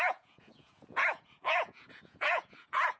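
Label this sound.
dog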